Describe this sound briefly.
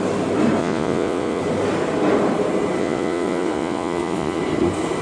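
AccTek AKM1325C CNC router running as its spindle head traverses along the automatic tool-change rack: a steady mechanical whir from the servo-driven axes, with faint steady tones.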